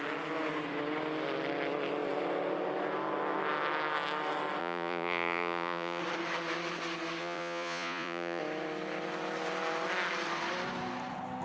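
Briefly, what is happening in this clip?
Several small touring race cars' engines at high revs as they accelerate out of a corner together, their pitches climbing.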